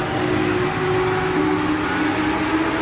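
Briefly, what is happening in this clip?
Race car engines running at speed, their pitch rising and falling as cars pass one after another.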